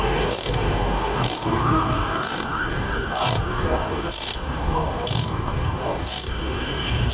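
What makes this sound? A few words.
ratchet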